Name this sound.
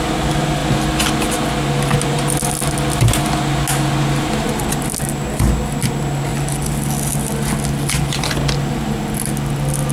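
pry card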